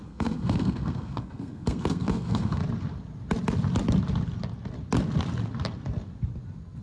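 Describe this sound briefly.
Aerial firework shells bursting in quick succession.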